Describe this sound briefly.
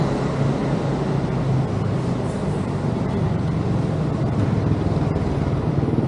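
Street traffic noise, continuous and fairly steady.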